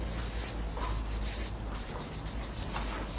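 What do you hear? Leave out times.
Marker pen writing on a Post-it easel pad sheet: short strokes at uneven intervals, over a low steady room hum.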